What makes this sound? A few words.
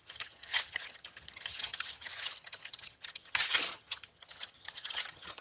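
card pack wrapper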